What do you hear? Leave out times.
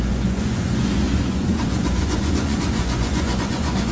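Colored pencil shading on paper in quick, repeated back-and-forth strokes, a soft scratching rub, over a low steady hum.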